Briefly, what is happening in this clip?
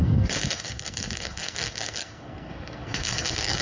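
Stick (arc) welding on a steel gate-wheel bearing mount.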